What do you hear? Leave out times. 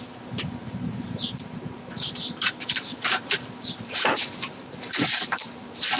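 Thread being drawn through and around the folded paper signatures of a hand-sewn coptic-stitch book, with the paper rustling as it is handled: a string of short, irregular swishing hisses.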